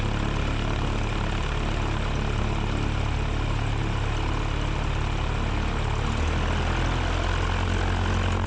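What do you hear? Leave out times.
Zenith CH-750 Cruzer's engine and propeller running at low taxi power, steady.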